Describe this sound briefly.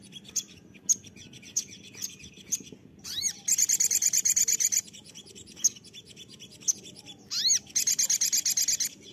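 Male olive-backed sunbird singing.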